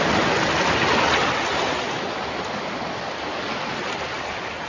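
Sea water washing with an even rushing hiss, a little louder for the first two seconds, then easing.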